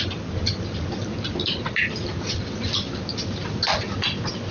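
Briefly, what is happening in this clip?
Soft, irregular wet clicks and smacks of eating with the hand: mouth sounds of chewing and fingers squishing through sauced noodles.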